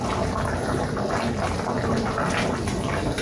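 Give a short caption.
Wooden spoon stirring pork simmering in thick coconut-milk sauce in a stainless steel pan: faint wet bubbling and stirring sounds with small clicks.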